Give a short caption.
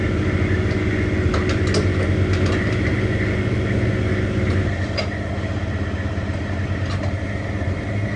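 Diesel engine of a crane truck running steadily while its hydraulic boom holds and swings a concrete septic tank.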